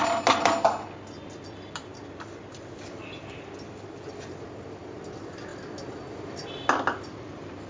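Washed sago pearls tipped from a small ceramic bowl into a stainless-steel bowl, clattering and clinking for about a second. A single short clink or knock comes near the end.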